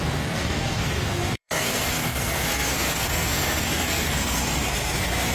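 Steady rushing water of an indoor river with its fountains and falls, a loud, even wash of noise. It drops out to silence for a moment just under one and a half seconds in and then carries on unchanged.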